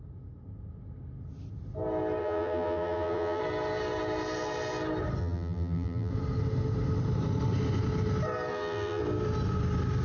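CSX unit grain train's diesel locomotives approaching and passing close by, their engines rumbling louder as they go past, with two long blasts of a multi-tone air horn: the first about one and a half seconds in, lasting about three seconds, the second starting near the end.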